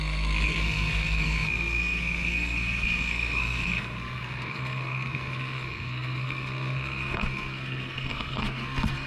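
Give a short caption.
Small Sears 3 hp outboard motor running steadily at a constant pitch while pushing an aluminum canoe, with water rushing past the hull.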